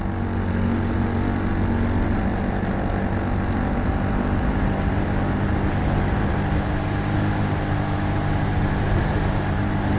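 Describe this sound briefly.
Great Planes Slow Poke RC model airplane's engine and propeller, heard from a camera on board the plane.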